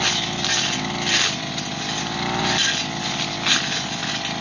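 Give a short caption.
Backpack brush cutter engine running at steady high speed, its pitch sagging briefly now and then under load. Its blade makes frequent short hits as it slashes through grass and undergrowth.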